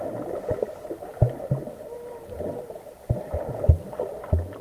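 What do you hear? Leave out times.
Muffled underwater sound picked up through an action camera's waterproof case: water sloshing and gurgling around the housing, with a steady hum and frequent irregular knocks.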